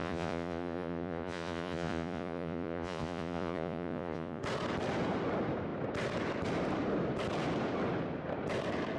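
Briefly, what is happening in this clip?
Comet Power Lord 30 mm fireworks battery firing its 19 shots.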